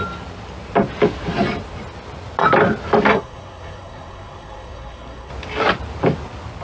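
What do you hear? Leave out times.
A few short knocks and scrapes of hand marking tools handled against a wooden board as it is measured and marked out: a tape measure, speed square and pencil.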